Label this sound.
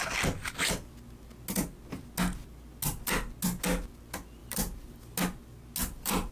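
magnet balls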